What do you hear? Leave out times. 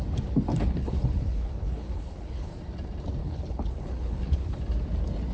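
Off-road 4x4 vehicle driving along a dirt trail: a steady low rumble of engine and tyres, broken by a few short knocks and rattles.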